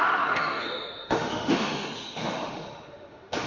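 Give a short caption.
Badminton rally in a large hall.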